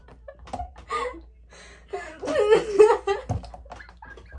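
Two girls laughing and giggling in short, broken bursts, loudest about halfway through.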